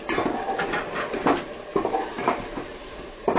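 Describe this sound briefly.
A metal ladle scrapes and knocks irregularly against a metal cooking pot as chicken and spices are stirred, over the steady sizzle of the chicken frying in oil.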